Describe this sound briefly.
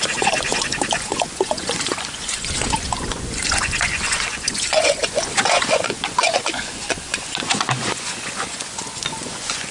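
Camp cooking sounds: hot water poured from a metal kettle into a pot, with repeated clinks and knocks of a spoon and metal cookware.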